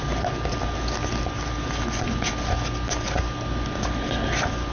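A few short, sharp clicks and light taps, five or six, scattered irregularly over a faint steady hum of room noise.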